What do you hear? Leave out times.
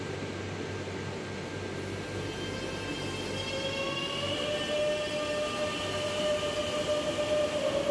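Madrid Metro train 9060 pulling away from an underground platform.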